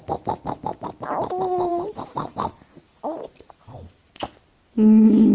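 A baby laughing in quick, breathy, snorting gasps while being nuzzled, with short coos in between. Near the end comes one louder, drawn-out vocal sound that falls slightly in pitch.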